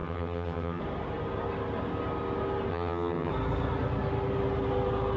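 DB Cargo DE6400 diesel-electric locomotive running as it slowly approaches with a freight train, its engine rumble and a steady whine growing louder as it nears, the rumble strengthening about three and a half seconds in.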